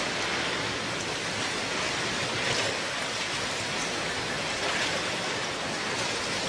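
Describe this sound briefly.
A flood surge sweeping debris through streets: a loud, steady rushing noise with no break.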